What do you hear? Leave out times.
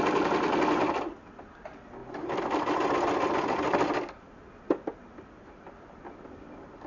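Electric domestic sewing machine stitching through waxed cotton duck canvas.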